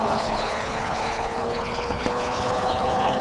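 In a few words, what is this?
car engine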